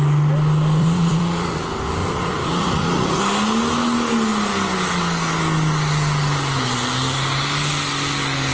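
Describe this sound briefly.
Diesel engine of a modified International pulling tractor at full throttle, dragging a weight-transfer sled.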